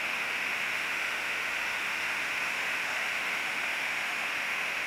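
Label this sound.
waterfall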